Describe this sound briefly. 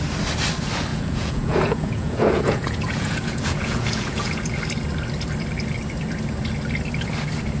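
Old engine oil draining in a steady stream from the oil pan drain hole of a 2015 Subaru WRX's FA20 engine into a plastic catch pan.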